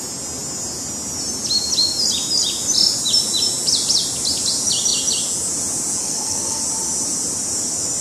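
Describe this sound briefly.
Countryside daytime ambience.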